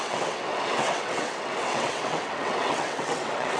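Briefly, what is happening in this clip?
Container wagons of a long freight train passing close at speed: a loud rush of wheels and air with repeated clickety-clack as the wheels cross rail joints.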